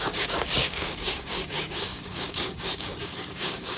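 A rolled diamond-painting canvas with its plastic cover film rustling and rubbing as it is unrolled off a white tube, a run of short scraping rustles.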